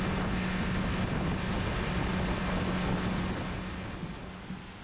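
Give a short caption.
Boat motor running steady under way, a low even hum with wind rushing over the microphone.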